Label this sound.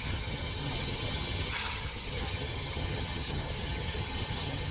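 steam locomotive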